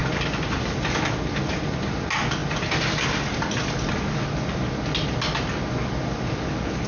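Typing on a computer keyboard: an uneven scatter of key clicks, the loudest about two seconds in, over a low steady hum.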